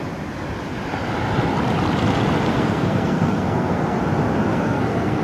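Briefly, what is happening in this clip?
Ocean surf washing onto a sandy beach, mixed with wind buffeting the microphone.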